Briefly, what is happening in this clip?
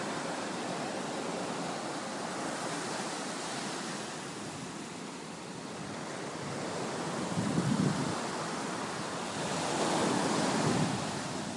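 Ocean surf breaking on a beach.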